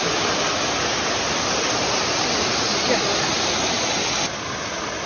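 Upper Düden Waterfall: a steady, loud rush of falling water. It drops somewhat in level and loses some of its hiss near the end.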